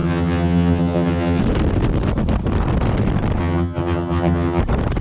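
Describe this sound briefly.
2005 Harley-Davidson Heritage Softail Classic's Twin Cam 88B V-twin with Vance & Hines exhaust, heard from the rider's seat while riding.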